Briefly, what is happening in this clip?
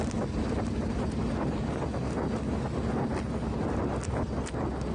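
Wind buffeting the microphone of a phone taped to the chest of a rider on a moving mountain bike, over a steady rumble of tyres on pavement.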